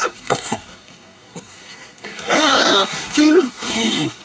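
A man's acted choking: harsh, rasping coughing and throat-clearing noises that start about halfway through and last about two seconds.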